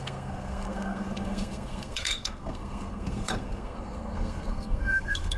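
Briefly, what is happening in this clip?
Sharp metallic clanks of a metal frame and aluminium tube being handled, three of them.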